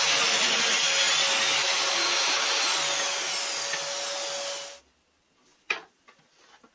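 Table saw running, its spinning blade giving a steady noise with a faint steady hum, which stops abruptly about four and a half seconds in. A single sharp knock follows a second later, then a few faint clicks.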